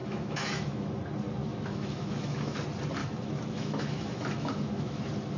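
A wooden spatula stirring thick meat gravy in a metal karahi, scraping and knocking against the pan several times, the sharpest knock about half a second in. A steady low rumble runs underneath.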